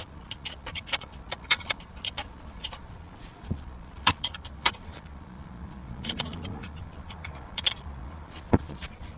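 Irregular light metallic clicks and clinks from a Scott Bonnar Model 45 mower's roller drive chain and sprockets being fitted and worked by hand, with a sharper knock near the end, over a low steady rumble.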